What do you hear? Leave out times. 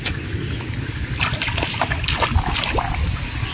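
Shallow water sloshing, with scattered light splashes, as a person wades through a flooded weedy field and feels through the water by hand. A steady low rumble of wind on the microphone runs underneath.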